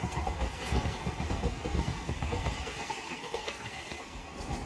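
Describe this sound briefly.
Express passenger train hauled by a WAP-1 electric locomotive passing at speed.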